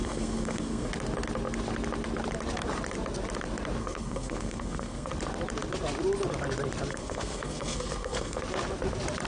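Footsteps of hard-soled shoes on paving, a rapid, irregular run of sharp taps, over a murmur of voices.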